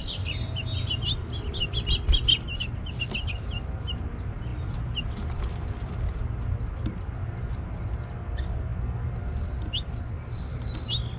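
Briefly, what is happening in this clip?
House finches chirping: short high calls scattered throughout.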